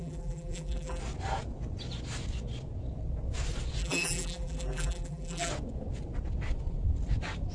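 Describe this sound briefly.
Scattered light metallic clinks and taps of metal parts and tools being handled at a bench vise.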